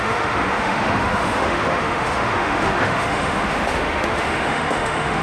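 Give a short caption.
Street traffic.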